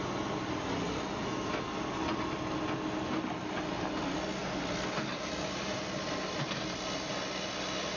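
An engine of heavy machinery running steadily, a continuous hum, with a few faint knocks.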